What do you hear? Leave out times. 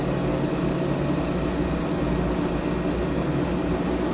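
Steady hiss with a low mechanical hum: room tone.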